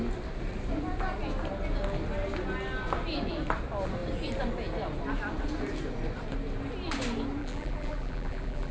Walking through the temple inside, Binaural recordings, Zoom H4n+ Soundman OKM II